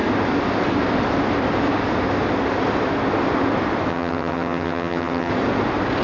inside an old swimming pool - wind (outside) SW 19 km/h
Cerro Sombrero was founded in 1958 as a residential and services centre for the national Petroleum Company (ENAP) in Tierra del Fuego.